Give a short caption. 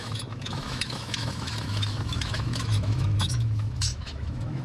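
Thin stainless steel sheet ring clicking and clinking irregularly as it is turned through the rollers of a hand-cranked beading machine.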